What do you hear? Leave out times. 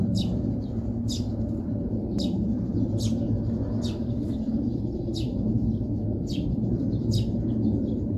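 Eurasian tree sparrow chirping.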